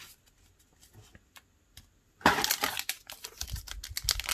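Foil wrapper of a Digimon Card Game booster pack crinkling as it is picked up and handled in the hands. The crinkling starts about halfway through, after a few faint soft taps.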